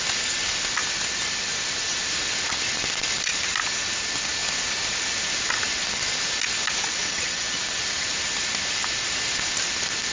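A handful of small clicks and light taps from a nail polish bottle and its brush being handled, the sharpest about three and a half and six and a half seconds in, over a steady background hiss.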